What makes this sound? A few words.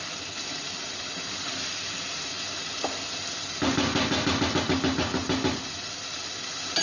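wooden spoon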